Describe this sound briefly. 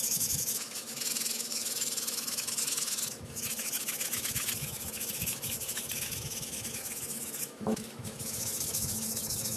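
Rust being scrubbed by hand off a rusty Beretta pistol frame.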